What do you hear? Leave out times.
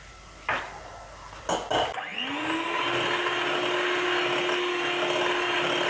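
A few short clicks.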